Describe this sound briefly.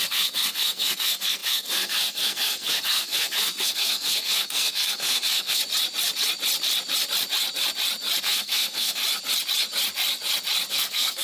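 Hand saw cutting through a log in fast, even back-and-forth strokes.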